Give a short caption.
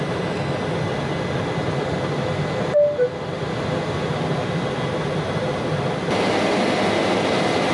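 Jet airliner cabin noise during the climb after takeoff.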